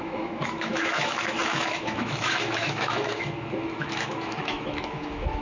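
Thin plastic packaging bags crinkling and rustling, with small clicks of plastic toy pieces being handled, busiest in the first half.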